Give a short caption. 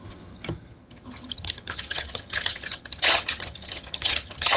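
Crinkling of a foil trading-card pack wrapper as hockey cards are handled.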